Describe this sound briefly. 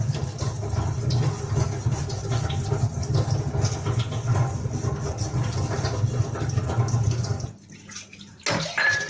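Kitchen tap running steadily into the sink while utensils are washed.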